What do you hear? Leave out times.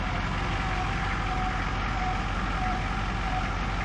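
Humvee's V8 diesel engine idling steadily, just started on its glow plugs and running to pump oil into a freshly fitted oil filter. A faint high whine wavers over the engine sound.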